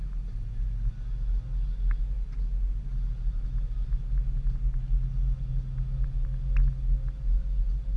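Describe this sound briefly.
Low rumble of a car or truck driving over packed snow, engine and tyre noise together.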